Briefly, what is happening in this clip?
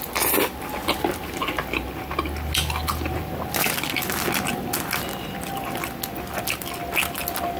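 Close-miked eating: crunchy bites into fried shrimp and a seafood burrito, and chewing, with many small crackles and mouth clicks.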